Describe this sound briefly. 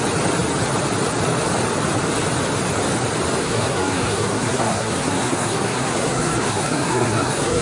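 Steady rush of water tumbling over rocks in a small creek cascade, an even noise that does not change.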